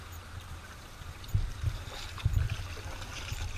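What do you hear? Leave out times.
Kayak being paddled: water splashing and dripping off the paddle blades, with irregular low thumps throughout.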